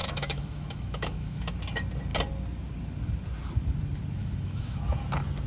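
Metal clicks and clinks of a wrench working on the brake caliper bolts as they are tightened hard. They come in a few scattered groups over a steady low hum.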